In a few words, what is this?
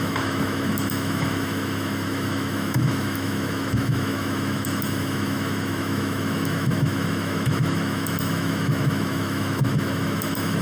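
keyboard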